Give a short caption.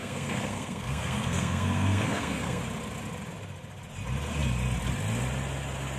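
Diesel engines of a mud-stuck dump truck and a small crawler bulldozer running steadily.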